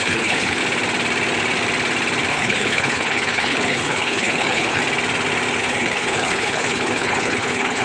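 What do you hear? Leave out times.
Small fishing boat's engine running at a steady speed, a constant hum with a hiss of wind and water over it.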